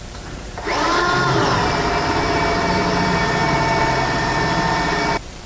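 Cordless drill running for about four and a half seconds with a steady whine. It spins up about half a second in, its pitch rising and then settling, and cuts off suddenly near the end.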